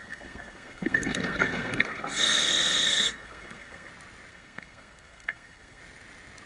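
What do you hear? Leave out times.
Scuba diver breathing through a regulator underwater.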